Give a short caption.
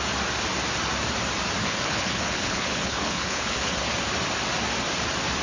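Artificial waterfall splashing into an exhibit pool: a steady rush of falling water.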